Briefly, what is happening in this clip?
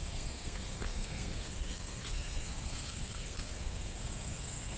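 Insects chirring steadily at a high pitch, over a low, uneven rumble with a few faint clicks.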